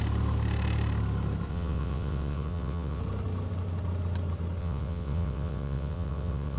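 Ford Mustang engine idling just after its first start on a newly installed Megasquirt-based aftermarket ECU, heard from inside the cabin and running at just under 1,000 rpm. The idle eases slightly quieter over the first couple of seconds and then holds steady.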